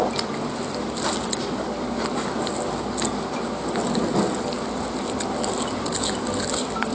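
Frenchton puppy chewing and gnawing on an orange plastic IKEA brush, its teeth clicking and scraping on the bristles and head in irregular little bursts.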